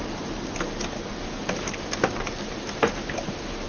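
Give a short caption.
Computer keyboard being typed on: irregular, scattered keystroke clicks as a short line of code is entered, a few of them sharper than the rest.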